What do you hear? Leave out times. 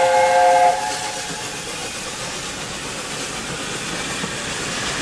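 LNER A4 Pacific steam locomotive hauling its train past: a steady rush of exhaust and rolling coaches.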